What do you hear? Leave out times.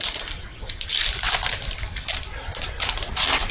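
Foil wrapper of a 2012 Allen & Ginter baseball card pack crinkling and tearing as it is opened by hand. It makes a run of irregular, sharp crackles.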